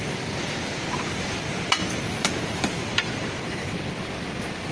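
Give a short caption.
Steady rumbling background noise of a busy food stall, with a few sharp clinks of metal serving plates and tongs as the kunafa is plated.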